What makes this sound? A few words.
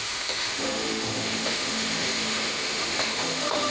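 wok frying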